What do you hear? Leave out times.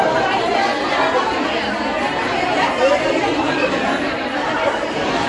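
Many people talking at once in a crowded room: a steady chatter of overlapping voices, with no single speaker standing out.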